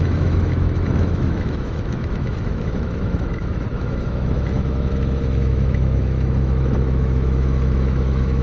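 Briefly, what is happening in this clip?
Motorcycle engine running under way in rain.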